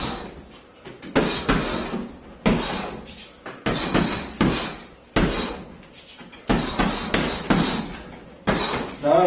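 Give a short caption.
Gloved punches and elbow strikes landing on a hanging heavy bag: rapid combinations of heavy thuds in bursts of several hits, with short pauses between the bursts.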